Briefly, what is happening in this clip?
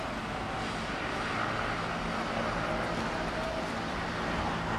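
Steady outdoor background rumble, like distant road traffic, with a faint low hum.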